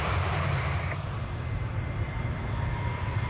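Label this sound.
jet airliner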